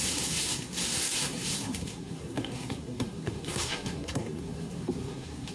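Metal spoon scraping and tapping in a waffle bowl of ice cream: a few soft, separate clicks, from about halfway through, over faint room hiss.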